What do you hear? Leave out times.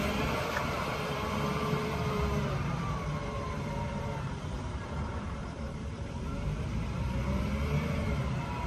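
Volvo L90G wheel loader's six-cylinder diesel engine running as the machine drives and turns, with whining tones that rise and fall over the engine note.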